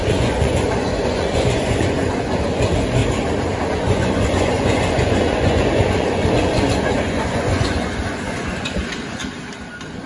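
Freight train of loaded flat wagons rolling past on the rails, a steady heavy rumble and rattle of wheels on track. It dies away over the last few seconds as the end of the train moves off.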